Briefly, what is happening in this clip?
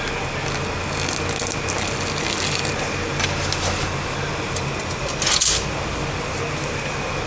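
Water pouring from a glass electric kettle into a stainless steel mixing bowl, over a steady low hum.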